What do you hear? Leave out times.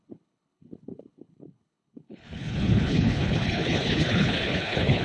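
Jeep Wrangler moving off slowly over snow.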